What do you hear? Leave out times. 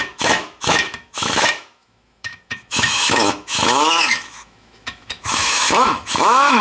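Ingersoll Rand 2235TiMAX air impact wrench run in repeated short bursts, its pitch rising and falling as it spins up and down, loosening and spinning out the cylinder-head bolts of a Briggs & Stratton flathead engine.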